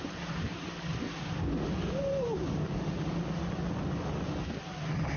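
A small boat's motor runs steadily under way, with water rushing along the hull and wind buffeting the microphone. Everything grows louder near the end.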